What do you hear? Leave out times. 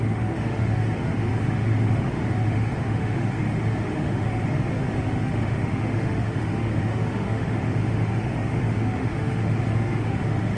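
Jet airliner cabin noise from a window seat over the wing: the engines idling with a steady low hum and hiss while the aircraft waits on the ground.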